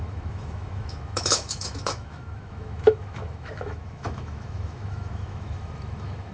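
Metal spatula and spoon clinking and scraping against a flat tava griddle and a jar while parathas are turned and buttered: a cluster of quick clicks and scrapes about one and a half seconds in, then one sharp ringing clink, the loudest, about halfway, and a few softer clicks after it. A steady low hum runs underneath.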